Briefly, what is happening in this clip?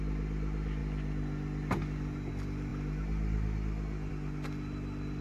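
Nissan GT-R R35's twin-turbo V6 idling steadily.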